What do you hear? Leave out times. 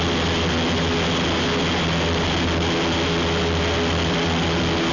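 Indoor vertical wind tunnel running at flying speed: a loud, steady rush of air from the tunnel's fans, with a steady hum of fan tones under it.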